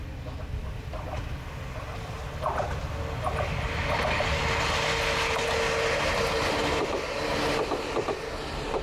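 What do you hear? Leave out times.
Sangi Railway 101-series electric train approaching and passing, its wheels clattering over rail joints, with a steady whine.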